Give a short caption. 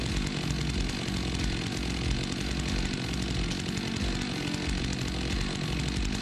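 Two-stroke Stihl MS 400 C-M chainsaw running.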